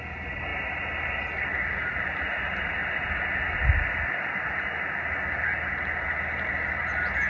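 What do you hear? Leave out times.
Xiegu X6100 HF transceiver's speaker hissing with 20-meter band static through its narrow receive filter, while tuning, with faint sideband voices coming and going in the noise.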